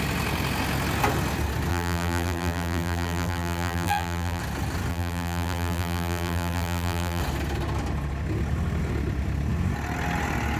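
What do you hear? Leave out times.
Diesel engines of small loaded Hoa Mai dump trucks running at low speed as they drive past on a dirt track.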